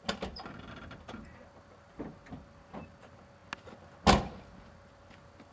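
Door of a 1990 Nissan Hardbody pickup slammed shut about three and a half seconds in, after a few scattered clicks and knocks.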